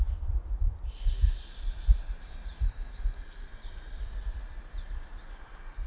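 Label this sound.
garden hose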